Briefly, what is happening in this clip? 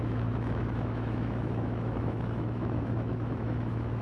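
Steady drone of a boat's engine.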